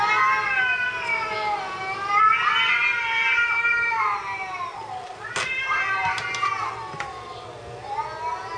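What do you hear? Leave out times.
Cats meowing and caterwauling: a nearly unbroken run of long, wavering calls that rise and fall in pitch.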